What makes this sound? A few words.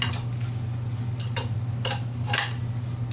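wrench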